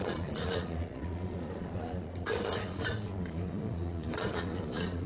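Metal spray-paint cans clinking and rattling in several short bursts of clicks, over a low steady hum.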